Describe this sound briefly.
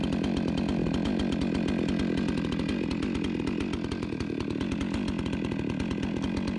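STIHL MS 651 two-stroke chainsaw being started.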